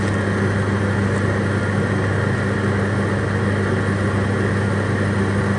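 A large pot of water at a rolling boil, a steady bubbling hiss over a constant low hum, with a brief click of a slotted spoon against the pot at the start.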